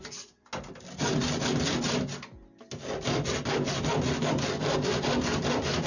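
Hand saw cutting through a plaster of Paris ceiling in quick back-and-forth strokes, trimming back the broken edge of a hole. The strokes ease off about a second in, pause briefly near three seconds, and stop just before the end.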